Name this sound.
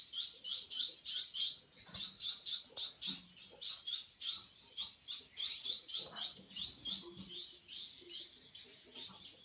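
finch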